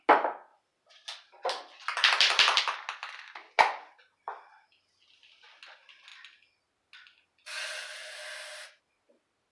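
Clattering and rattling of things being handled, including a dense rattle about one and a half to two and a half seconds in. Near the end, an aerosol can of spray paint sprays once for about a second, then stops suddenly.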